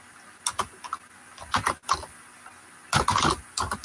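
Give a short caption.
Computer keyboard typing.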